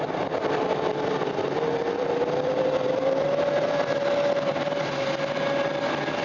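Modified pulling tractor's engine running flat out as it hauls the weight sled down the dirt track. Its pitch dips near the start, then slowly rises and holds steady.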